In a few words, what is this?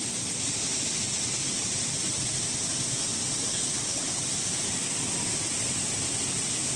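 waterfall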